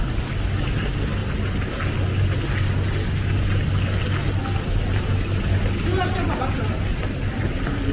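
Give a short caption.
Outdoor ambience.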